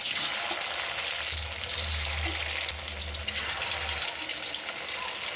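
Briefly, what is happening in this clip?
Hot oil sizzling and bubbling steadily in a kadai as battered chicken pakoras deep-fry.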